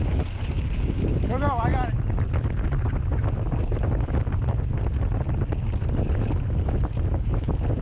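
Wind buffeting the camera microphone on a mountain bike moving along a dirt trail, with constant small clicks and rattles from the bike over the bumps. A short wavering, voice-like call about one and a half seconds in.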